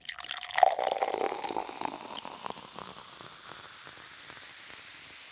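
Beer fizzing in a glass: a dense crackle of popping bubbles, loudest about half a second in, that dies down over a few seconds into a steady hiss.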